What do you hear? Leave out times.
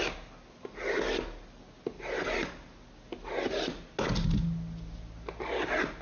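Plastic shrink-wrap being torn off a sealed box of trading cards and crumpled.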